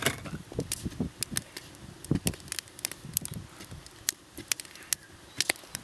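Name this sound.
clicks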